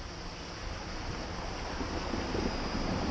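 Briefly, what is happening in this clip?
Jeep driving through a flooded, muddy trail: the engine runs under a steady rush of water splashing, with wind on the microphone.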